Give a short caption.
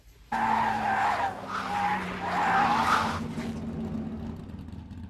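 A race car skidding, its tyres squealing over a steady engine hum.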